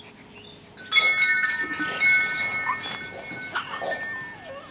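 Small metal bells or chimes ringing, set going suddenly about a second in and struck again several times, each strike renewing a cluster of clear, sustained high tones.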